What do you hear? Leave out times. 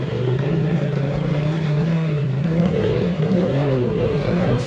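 Polaris RZR Turbo S side-by-side's engine revving up and down in repeated throttle blips as it works up a rocky climb.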